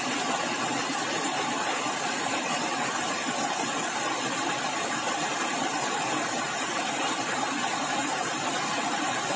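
Shallow stream water running over rocks, a steady even rushing.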